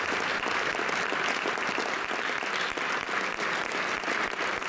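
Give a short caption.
Audience applauding.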